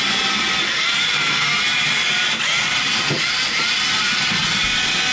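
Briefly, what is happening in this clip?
Slot-car monster truck's small electric motor whining as it runs round the track, the pitch wavering up and down with speed, with a few light clicks.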